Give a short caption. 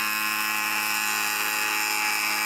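Scale RC helicopter's O.S. MAX-46FX-H two-stroke glow engine running at flying power with its rotors, a steady high-pitched whine whose pitch shifts a little now and then.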